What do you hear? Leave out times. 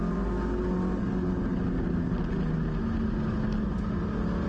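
Race car engine heard from inside the stripped-out cockpit while racing on a short oval track. Its pitch climbs and falls over and over as the car accelerates down the straights and backs off for the turns.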